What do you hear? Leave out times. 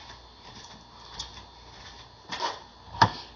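Scattered light clicks and knocks of a person moving about close to the microphone.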